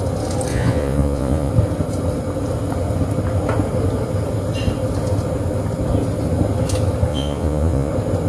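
Steady low rumble and hum of a running kitchen stove, with a few light clicks and taps as vegetables are placed from a wire basket into the pan of simmering broth.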